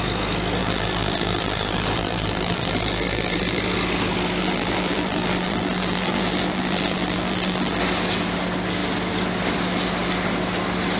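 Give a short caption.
Diesel engine of an IMT 577 DV tractor running steadily under load while powering a SIP Tornado 80 trailed corn picker through standing maize.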